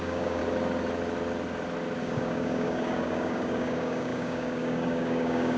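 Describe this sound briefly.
A van's engine running steadily at low speed as the van creeps forward.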